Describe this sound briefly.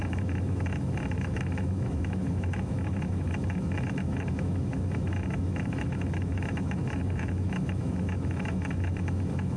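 Motorboat under way at steady cruising speed: a constant low engine drone with a fluttering rush of wind and water over it.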